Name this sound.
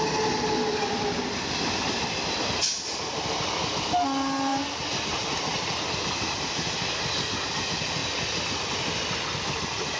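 train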